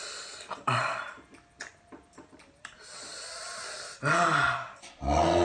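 A man reacting to the burn of very spicy noodles: hissing breaths drawn through the mouth and short vocal sounds, then a loud strained cry about five seconds in.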